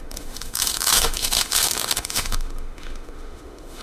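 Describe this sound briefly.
A foil hockey card pack wrapper is torn open and crinkled by hand.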